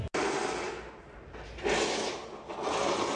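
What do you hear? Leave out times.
Steel reinforcing bars scraping over a concrete floor as a worker drags a bundle of them.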